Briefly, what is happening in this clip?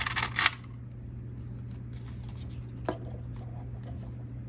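Laminated paper pieces and small clips being handled and fitted together on a table.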